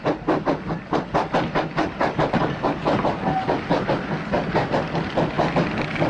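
Ex-Port Talbot Railway GWR 0-6-0 saddle tank No. 813 working a train, its exhaust beating about five times a second. The beats grow less distinct in the second half as the engine draws away, and the coaches' wheels roll past on the track.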